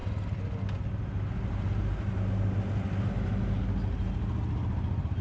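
Royal Enfield Classic 350 BS6's single-cylinder engine idling with a steady low thump, over road traffic.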